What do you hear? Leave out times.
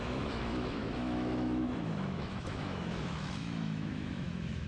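Dirt bike engine heard from onboard, revving hard and backing off over and over, its pitch rising and falling as it accelerates through the gears and shuts off for corners and jumps.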